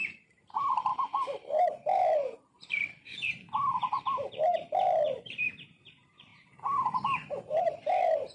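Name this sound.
dove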